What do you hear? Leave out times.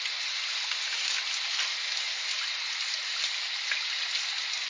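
Steady high-pitched hiss of evening insects, with scattered sharp clicks and knocks of sticks being handled.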